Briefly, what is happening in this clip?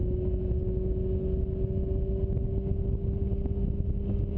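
Lotus Elise S1's 1.8-litre Rover K-series four-cylinder engine running hard, heard from the open cockpit with steady wind rush.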